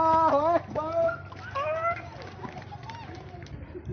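Loud shouting voices: a drawn-out yell that falls in pitch at its end in the first second, then two shorter calls. After that the level drops to quieter background noise with scattered faint clicks.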